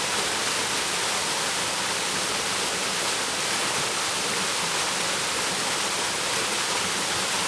Soundscapes > Nature
Ambiance Waterfall Moihnos Cascata do Limbo Loop Stereo
Waterfall - Close Recording - Loop Recorded at Cascata do Limbo, São Miguel. Gear: Sony PCM D100.
ambience, azores, cascatadolimbo, creek, environmental, fieldrecording, flow, forest, loop, moinhos, natural, nature, park, portugal, relaxation, river, saomiguel, soundscape, stereo, stream, water, waterfall